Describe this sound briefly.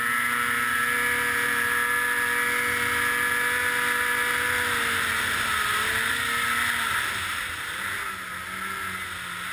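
Ski-Doo 800R snowmobile's two-stroke twin engine running under throttle through deep snow.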